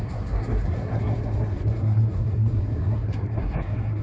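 Kagoshima City streetcar running along the track, heard from inside the car: a steady low rumble of wheels and running gear.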